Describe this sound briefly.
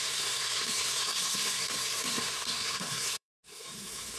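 Chopped onion, tomato and garlic sizzling in oil in an electric pressure cooker's inner pot, with the clicks and scrapes of a spoon stirring them.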